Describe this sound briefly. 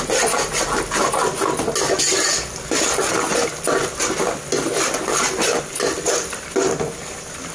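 Perforated metal spoon scraping and clinking against a metal pan, stirring and breaking up eggs that sizzle in hot oil.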